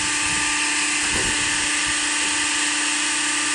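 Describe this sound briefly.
Firewood processor running steadily with a constant hum.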